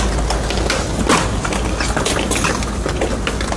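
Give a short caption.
Skateboards on concrete: wheels rolling with a steady low rumble, and scattered clacks of boards hitting the ground.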